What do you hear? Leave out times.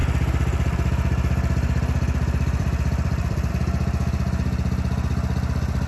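An engine running steadily at a constant speed.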